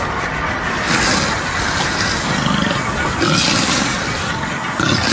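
A rhinoceros and elephants facing off, with deep, rough animal calls. Two loud calls break in suddenly, about three and four and a half seconds in.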